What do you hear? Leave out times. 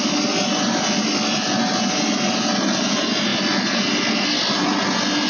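Coal-and-gas dual-use industrial burner firing: a loud, steady roar with a few steady humming tones running through it.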